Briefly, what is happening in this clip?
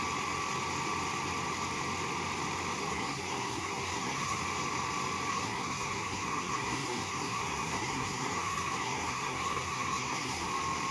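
Fiat 480 tractor's three-cylinder diesel engine running steadily under load, driving a wheat thresher through its PTO, with the thresher drum's steady high whine over the engine.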